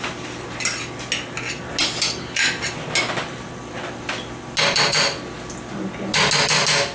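Sauerkraut being scraped out of a glass jar into a metal strainer in the sink: scattered clinks and knocks of a utensil against glass and metal, with two louder bursts of clatter about four and six seconds in.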